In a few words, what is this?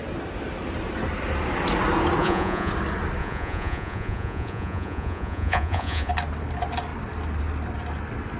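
ratchet wrench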